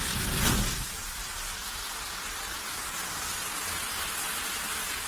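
Massed matchsticks flaring and burning together: a steady crackling hiss, swelling about half a second in.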